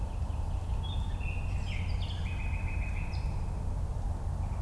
Schloßpark Buch, Berlin, Deutschland - park ambience /w Nightingale and distant traffic noise
Schloßpark Berlin Buch ambience, nightingale, young tawny owls and another nightingale in the background, as well as traffic noise from cars, suburb and freight trains.
(Sony PCM D50, DPA4060)
Berlin, Germany, 6 May 2019